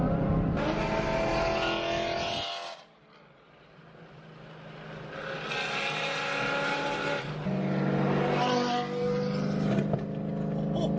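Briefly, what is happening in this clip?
Twin-turbo Lamborghini Huracán and supercharged Audi R8 V10 engines accelerating hard through the gears, each pull rising in pitch and dropping back at the upshift, with a few sharp cracks from the exhaust.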